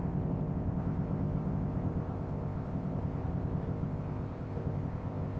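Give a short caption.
Steady low drone of a car ferry's diesel engines, made of several held pitches.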